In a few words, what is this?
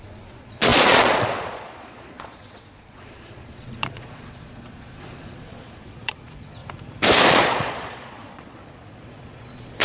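gunshot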